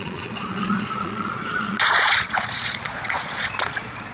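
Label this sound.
water splash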